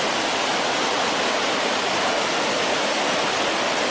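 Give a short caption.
White water of a mountain stream cascading over boulders: a loud, steady rush.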